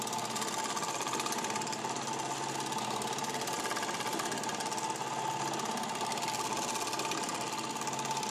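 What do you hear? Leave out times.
Reciprocating power hammer with a Valori ES2 edge shrink die running steadily, its rapid strokes hammering the edge of a sheet-metal panel to shrink it.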